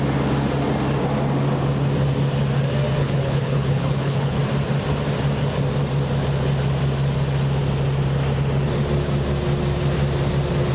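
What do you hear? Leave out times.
Watercraft engine running at a constant, unchanging low drone, with a steady hiss of rushing water and wind over it.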